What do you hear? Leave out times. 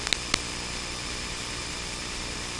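Steady static hiss from an analog FPV video link, broken by sharp, irregular clicks and pops.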